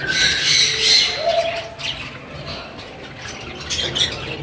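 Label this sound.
birds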